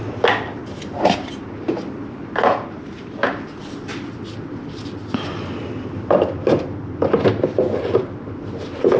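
Irregular hard clicks and knocks, about ten of them, as parts are handled and set down in a car's engine bay during intake and mass airflow sensor work.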